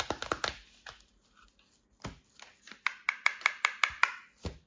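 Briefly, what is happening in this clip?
Kinetic sand being pressed and scraped into plastic sand molds and the molds handled and lifted off: a string of soft crunching, rustling strokes with light taps on plastic.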